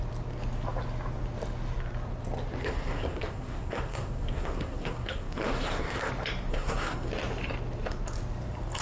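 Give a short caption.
Close-miked chewing and crunching of fried chicken fingers, with wet mouth sounds and irregular sharper crunches.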